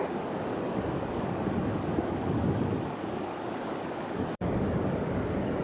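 Steady ocean surf mixed with wind buffeting the microphone, an even rushing noise, broken by a momentary dropout about two-thirds of the way through.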